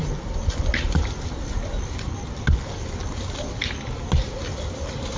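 Pickaxe striking hard, stony ground three times, about a second and a half apart, with small clicks of loosened stones in between.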